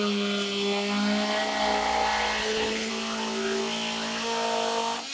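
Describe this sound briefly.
Oscillating multi-tool with a plunge blade cutting through the plastic flange of a Type 2 charging socket: a steady buzzing hum whose pitch shifts a few times as the blade bites into the plastic.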